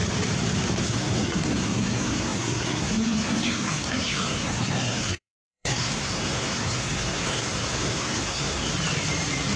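Steady hiss of outdoor background ambience with a few faint high chirps just before the middle. The sound cuts out completely for about half a second just past halfway.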